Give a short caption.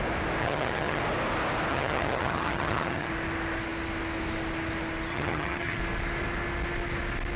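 Bixler 2 RC plane in flight, heard from its onboard camera: its brushless electric motor (NTM 35-30A, 1400kv) and 9x6 propeller run steadily under a heavy rush of wind on the microphone.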